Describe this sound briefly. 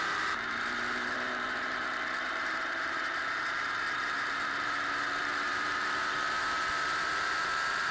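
1956 Johnson 15 hp two-stroke twin outboard motor running fast under way, loud and steady over the rush of its spray.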